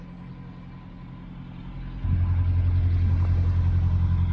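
Narrowboat diesel engine chugging steadily at low revs, growing clearly louder about two seconds in.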